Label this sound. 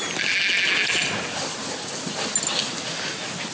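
animal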